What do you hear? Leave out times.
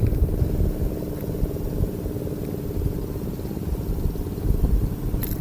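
A steady low mechanical hum under an uneven low rumble of handling and wind on a body-worn camera's microphone.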